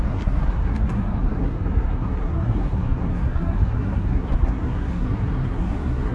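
Steady outdoor city background noise with a strong low rumble, of the kind made by traffic on nearby roads.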